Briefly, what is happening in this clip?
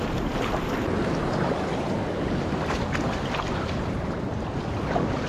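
Sea water washing and splashing around a kayak under way, with wind buffeting the microphone.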